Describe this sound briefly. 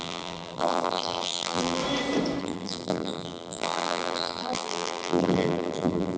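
Hand pelota rally.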